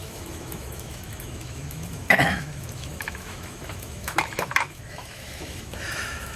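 A few sharp snips and clicks from kitchen scissors cutting a steamed chicken and being set down, with one short cough-like throat sound about two seconds in, over steady background noise.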